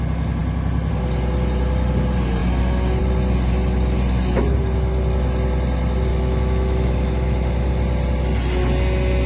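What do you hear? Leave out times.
Volvo EC360B LC crawler excavator's diesel engine running steadily while the boom and arm are worked through the hydraulics.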